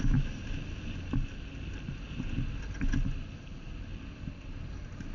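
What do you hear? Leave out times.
Motorcycle ridden slowly over a rough, rocky dirt road, recorded from a camera on the bike: a low steady engine rumble with irregular thuds and knocks as the bike jolts over stones and ruts.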